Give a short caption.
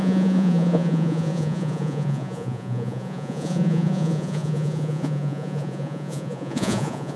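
Renault Mégane R26's engine heard from inside the cabin on track, pulling at high revs. Its note falls several times as the driver lifts and shifts down.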